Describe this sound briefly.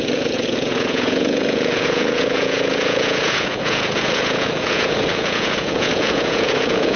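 Off-road dirt bike's engine, heard from the rider's own bike, running under changing throttle.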